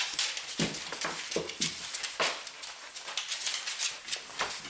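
An Australian labradoodle puppy and a cat play-fighting at close range: a busy run of irregular taps, scratches and scuffles, with a few heavier thumps in the first half.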